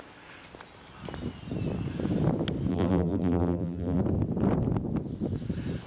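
Wind buffeting the camera's built-in microphone. A loud, irregular, low rumble sets in about a second in and runs on, with a few faint clicks.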